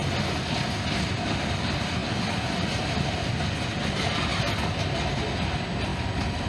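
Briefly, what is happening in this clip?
Freight cars rolling past close by.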